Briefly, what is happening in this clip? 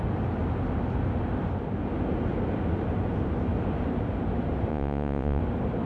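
Double-stack container freight train rumbling steadily as it rolls along the track.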